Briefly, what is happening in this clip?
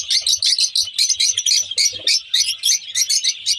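A flock of peach-faced lovebirds chattering: many rapid, shrill chirps overlapping without a break.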